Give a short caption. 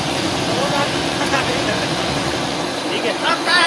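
Clayson 8080 combine harvester's engine running steadily, with men's voices over it at times.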